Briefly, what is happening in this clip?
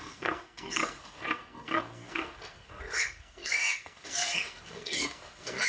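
Duroc–Pietrain breeder piglets squealing over and over while they are handled, bagged and hung in a sack to be weighed.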